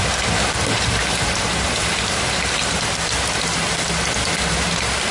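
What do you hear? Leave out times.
Batter-coated shrimp deep-frying in a wok of hot oil: a steady sizzle scattered with many small pops and crackles.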